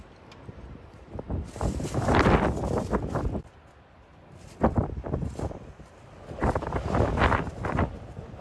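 Wind buffeting the microphone in several irregular gusts, rising and falling over a few seconds each.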